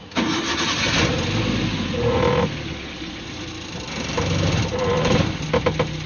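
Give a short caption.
Car engine running and cabin noise heard from inside a small vehicle driving slowly.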